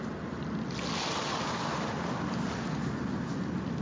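A steady rushing wash of noise with a low rumble under it, swelling and brightening about a second in before settling.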